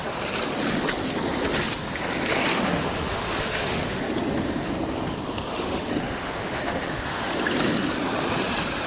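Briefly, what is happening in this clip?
Wind buffeting the action-camera microphone over the steady wash of breaking surf, with irregular splashing of shallow water over rocks.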